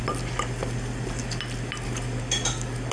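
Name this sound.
spoon and bowl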